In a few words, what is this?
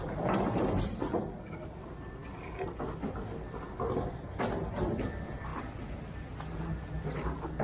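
concrete pour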